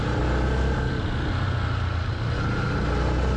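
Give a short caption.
Yamaha Y15ZR's 150 cc single-cylinder four-stroke engine, tuned to stage 2 but breathing through the standard exhaust, running steadily under light throttle as the bike slowly gathers speed.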